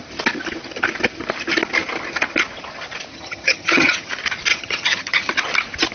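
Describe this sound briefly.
Cardboard 3D puzzle pieces being handled and pressed together on a table: scattered taps and clicks with stretches of rubbing and scraping as tabs slide into slots.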